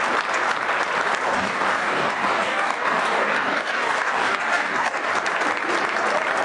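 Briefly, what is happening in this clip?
Applause: many hands clapping steadily together.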